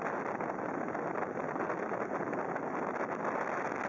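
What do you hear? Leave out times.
Steady rushing noise of a powered hang-glider trike in flight, with the engine and airflow on the microphone.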